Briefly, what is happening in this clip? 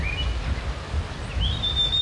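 Wind buffeting the microphone as an uneven low rumble.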